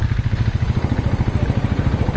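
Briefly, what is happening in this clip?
Motorcycle engine running steadily while riding.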